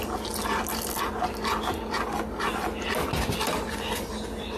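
Stainless-steel spoon stirring and scraping in a steel saucepan as custard mix is stirred into boiled milk, with a few sharp clinks against the pan about three seconds in.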